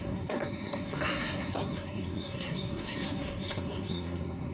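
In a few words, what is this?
beer crate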